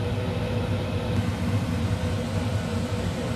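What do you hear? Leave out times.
Tap water running into a bowl in a stainless steel sink as sliced chayote is rinsed by hand, over a steady hum.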